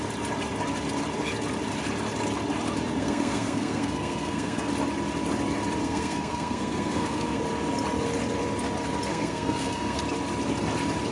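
Side-by-side UTV engine running steadily, with a thin steady whine over its hum.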